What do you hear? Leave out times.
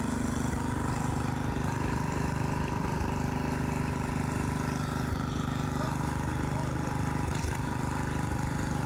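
Small engine of a stripped-down riding lawn mower running steadily at a constant speed.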